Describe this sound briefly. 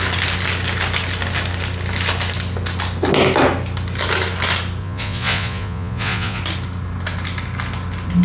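Paper towel and plastic meat packaging crinkling and rustling in the hands, a run of irregular crackles, over a steady low hum.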